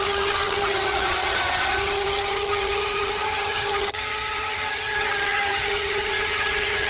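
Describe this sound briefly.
Electric plunge router running with a steady whine while it cuts a mortise in a wooden window-frame timber.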